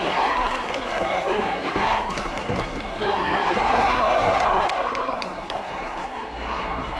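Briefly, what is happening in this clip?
Arena crowd during a kickboxing bout: many overlapping voices shouting and cheering, none of it clear speech. A few sharp thuds are heard as blows land.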